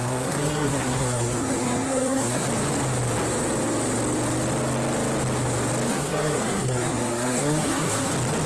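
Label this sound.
car engine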